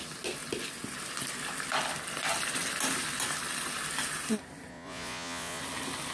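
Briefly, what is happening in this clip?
A spoon stirring grated coconut into tuna thoran in a sizzling frying pan, with sharp clicks and scrapes against the pan.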